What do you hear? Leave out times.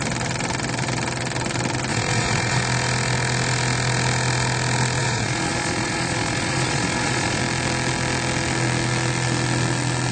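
Eight decapped fuel injectors pulsing on an ultrasonic cleaner and flow bench during a dynamic flow test.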